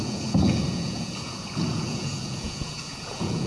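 Tour boat being paddled along a cave river: low water swishes from the paddle strokes come about every second and a half, with a sharp knock about half a second in.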